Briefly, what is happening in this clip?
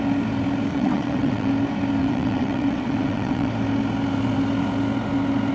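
Diesel engine of a Caterpillar backhoe loader running at a steady speed, holding one steady pitch.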